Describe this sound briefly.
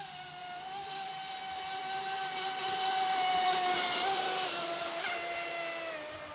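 Radio-controlled ProBoat Impulse 32 deep-vee boat running on the water, its brushless electric motor giving a steady whine whose pitch steps with the throttle.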